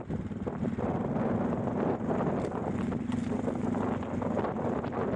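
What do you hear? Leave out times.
Steady running noise of a moving car: a constant engine and road drone under a rushing wind noise over the microphone.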